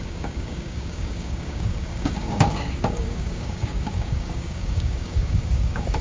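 A few metal clinks and knocks as nested camping cook pots are pulled apart and set down on a metal camp table, the loudest with a short ring about two and a half seconds in. Under them, spring rolls sizzle steadily in a pan of hot oil.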